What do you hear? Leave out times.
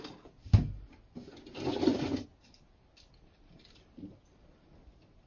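Small clicks and rattles of plastic Transformers action figures being handled.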